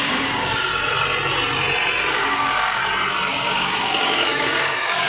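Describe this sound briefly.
Sonalika diesel tractor engine running steadily under load, driving a rotavator that churns through a flooded, muddy paddy field.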